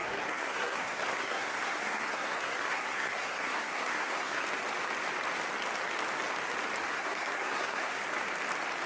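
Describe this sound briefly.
A large audience clapping in steady, sustained applause.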